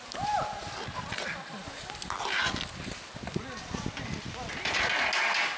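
Indistinct talking voices, with two short noisy bursts about two and a half and five seconds in.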